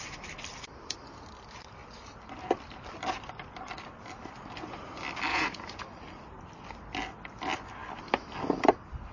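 Food packaging rustling and crinkling, with light knocks and clicks as items are handled and set down; the louder rustling comes near the start and in the middle.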